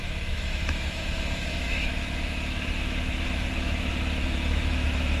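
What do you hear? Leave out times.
Tow truck's engine idling steadily, a low even hum, with a few faint ticks over it.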